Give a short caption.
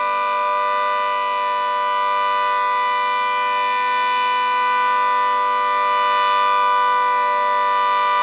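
Federal Signal 2T22 dual-tone electromechanical warning siren sounding a steady alert: a loud, held chord of two pitches with slight wavering in loudness, the tornado-drill test signal.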